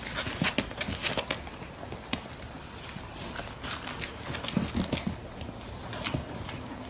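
Poodle puppies scuffling and play-biting in a pen: faint, irregular small clicks, scratches and chewing sounds, with a couple of low grunts about four and a half seconds in.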